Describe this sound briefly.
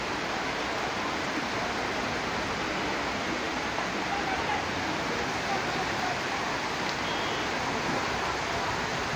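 Heavy rain pouring down and muddy floodwater rushing along a street: a steady, loud hiss of water.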